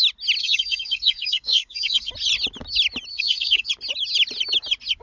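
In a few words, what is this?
chick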